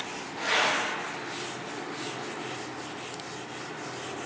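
A handheld eraser wiping marker off a whiteboard in rubbing strokes, with one louder swipe about a second in.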